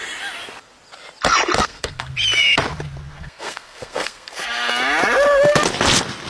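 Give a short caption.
Animal sounds imitated by a man's voice.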